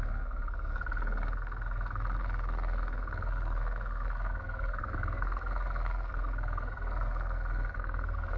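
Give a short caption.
Engine of a motorized outrigger fishing boat (bangka) running steadily underway, loud and unchanging.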